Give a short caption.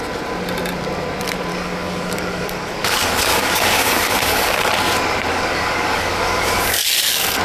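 Handling sounds of a large round board being set and levelled on upturned plastic cups: scattered knocks and scrapes.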